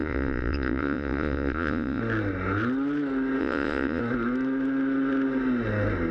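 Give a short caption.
Yamaha Blaster ATV's single-cylinder two-stroke engine running as it is ridden through snow, its revs rising and falling again and again.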